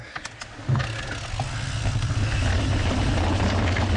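Wind rumble on a handlebar-mounted camera's microphone, with mountain bike tyres rolling over a dry dirt trail as the bike picks up speed downhill. A few sharp rattles come in the first second. The rumble builds over the next second or so and then holds steady and loud.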